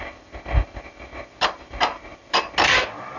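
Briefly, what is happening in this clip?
Stick-welding (SMAW) electrode being scratched and tapped against a steel plate to strike an arc: several clicks and scrapes.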